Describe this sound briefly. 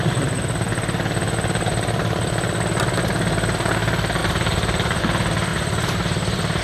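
An engine running steadily with a low hum.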